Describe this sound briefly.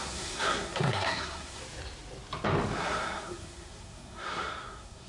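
A person breathing heavily.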